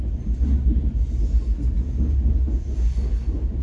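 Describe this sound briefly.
Netravati Express passenger train running on the rails: a steady, dense low rumble of wheels and coach.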